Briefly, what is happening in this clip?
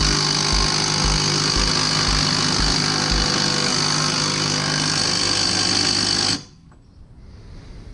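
A machine runs steadily and loudly.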